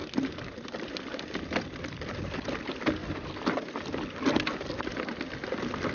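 Mountain bike rolling down a rough, stony track: a dense, irregular crackle of tyres on loose rock and gravel, with small clicks and rattles.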